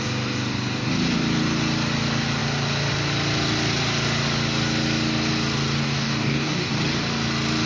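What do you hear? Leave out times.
The 13.5 hp Briggs & Stratton engine of a 2023 MIVA VA13C mini excavator running steadily at rest.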